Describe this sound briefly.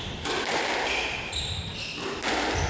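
A squash rally.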